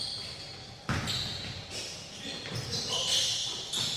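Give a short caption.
Basketball game action in a large gym: the ball bouncing on the hardwood.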